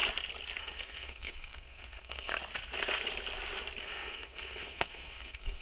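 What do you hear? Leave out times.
Gritty compressed soil block crushed and crumbled by hand into a basin of water: crackling, crunching grit, with splashing and sloshing as the crumbs fall into the water.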